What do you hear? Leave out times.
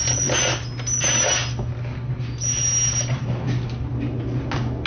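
Hitachi cordless power driver running in short repeated bursts with a high whine as it backs out the fan-mounting screws of a metal rack-unit chassis.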